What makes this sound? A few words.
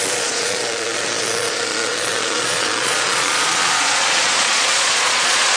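pulling tractor engine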